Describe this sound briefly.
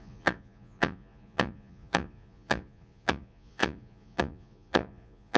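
Hammer blows on timber.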